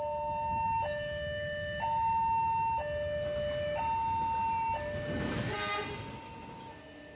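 Railway level-crossing warning alarm sounding a two-tone hi-lo signal, switching between a higher and a lower tone about once a second, over a low rumble. A brief loud burst comes about five seconds in, and the alarm fades and cuts off near the end.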